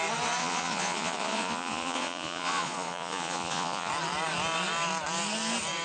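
Several large-scale (1:5) petrol RC off-road buggies racing, their small two-stroke engines buzzing at overlapping pitches and revving up and down as they accelerate and back off. One engine climbs steadily in pitch for about two and a half seconds, then drops.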